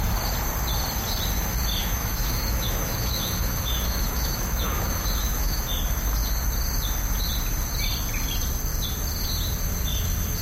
Beitou, Taipei - Early in the morning
Early in the morning, Sony PCM D50 + Soundman OKM II